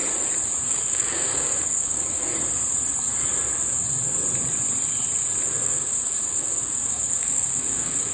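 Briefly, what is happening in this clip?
Steady high-pitched drone of an insect chorus, such as crickets, running unbroken.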